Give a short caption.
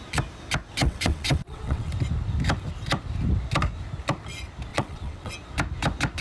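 Rapid, repeated chopping.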